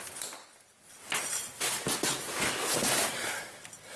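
Metal clinks and scraping of a 17 mm wrench on a swingarm bolt of an ATV as it is pushed loose with a boot: a single sharp click about half a second in, then from about a second and a half in a run of irregular clinks and rasping.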